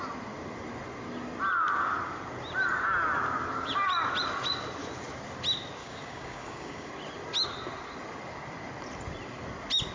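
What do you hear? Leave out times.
A flock of gulls and crows calling: repeated harsh caws and cries, some in quick runs of several, with a few short high chirps among them.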